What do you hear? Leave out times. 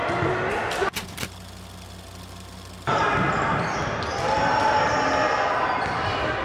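Basketball dribbling on a hardwood gym floor, with players' and onlookers' voices.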